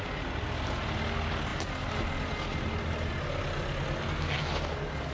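A 4WD's engine running steadily while driving, with a few light knocks and clicks over it.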